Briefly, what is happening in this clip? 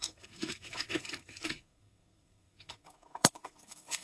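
Rusted diecast model car being taken apart with pliers: sharp irregular clicks, short scrapes and the rattle of small metal and plastic parts, coming in scattered bursts.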